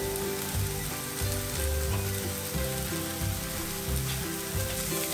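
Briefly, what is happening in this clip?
Tofu and ground-meat hamburger patties sizzling steadily as they fry in a ceramic-coated frying pan.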